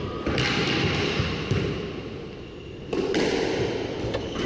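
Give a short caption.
A squash rally: the ball cracking off rackets and the front and side walls again and again, echoing around the court, with short sneaker squeaks on the wooden floor between shots.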